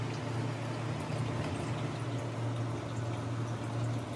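Rice cooking in stock in a lidded pan on a gas stove: a faint bubbling with small pops over a steady low hum.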